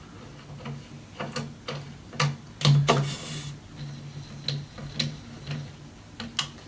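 Scattered clicks and knocks of a clamp-on monitor mount's metal arm and VESA plate being handled and fitted onto its pole, loudest around two and a half seconds in.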